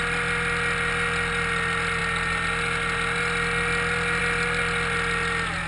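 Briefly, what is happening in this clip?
A trawler's diesel engine running steadily under load as the boat tows its nets, with a constant mechanical whine and water rushing along the hull.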